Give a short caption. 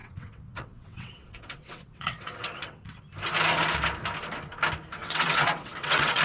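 Steel engine hoist with an axle hanging from its chain being rolled and worked over asphalt: irregular clanks and knocks of metal and chain, with rattling scrapes of the casters.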